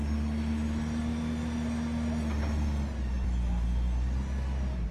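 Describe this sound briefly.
Forklift engine running at raised revs with a high whine.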